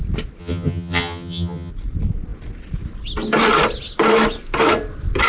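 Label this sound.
shovel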